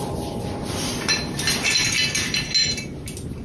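Light metallic clinks of a winch hook and the plow's steel mounting hardware being handled, a few small ticks, then a louder clank just before the end.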